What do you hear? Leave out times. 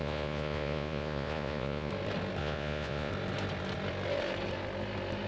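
Mini-excavator's diesel engine running steadily while the machine works.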